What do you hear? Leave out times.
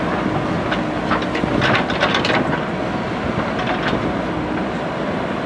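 JCB 3DX backhoe loader's diesel engine running steadily under digging load, with a few metallic knocks and clanks from the backhoe arm and bucket.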